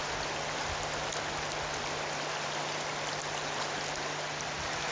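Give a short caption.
Shallow river current rushing steadily over stones, an even sound of flowing water.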